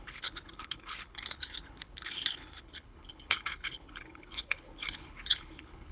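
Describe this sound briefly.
Light metallic clinks and scrapes of the Fernox TF1 Omega filter's brass connection fittings being turned over in the hands.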